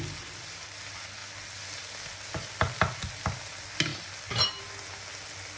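Sliced button and black trumpet mushrooms sizzling steadily in a hot frying pan as a wooden spatula stirs them, with a run of sharp knocks of the spatula against the pan from about two and a half seconds in.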